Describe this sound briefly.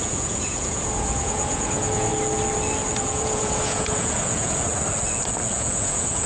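Insects chirring steadily at a high pitch across a quiet field.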